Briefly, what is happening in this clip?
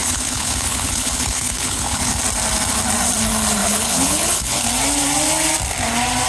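Drag racing car engines running loud at the strip, the engine pitch rising and falling and holding in steps.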